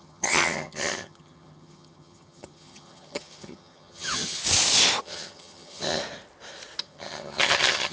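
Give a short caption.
A man breathing hard through a set of barbell Jefferson curls.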